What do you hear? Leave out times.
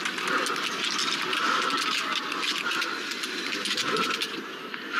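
Small-bore .22 biathlon rifles firing from several athletes at once on the standing range.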